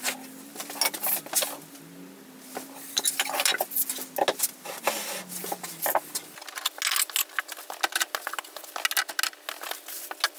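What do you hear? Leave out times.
Irregular workshop handling noises: sharp knocks, taps and light metallic clatters of clamps, tools and wooden boards being handled on a wooden workbench, in quick clusters with short pauses between.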